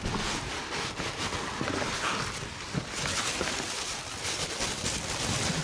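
Tissue paper and brown paper gift bags rustling and crinkling as the tissue is pulled out of two bags at once, a dense run of crackles.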